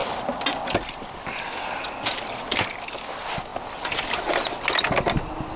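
Scattered knocks and clicks of fish and tackle being handled in an aluminum jon boat, over steady background noise. A steady low hum starts about five seconds in.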